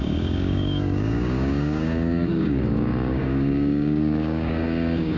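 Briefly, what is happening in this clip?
Bajaj Pulsar NS 125's single-cylinder engine accelerating hard from a standing start in a drag race.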